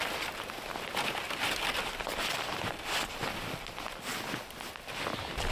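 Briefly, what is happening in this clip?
Irregular footsteps crunching and scuffing in packed snow, with some rustling.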